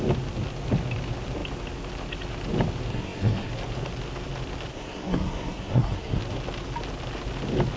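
Heavy rain drumming steadily on a car, heard from inside the car. A pair of short, falling sweeps repeats about every two and a half seconds over the rain.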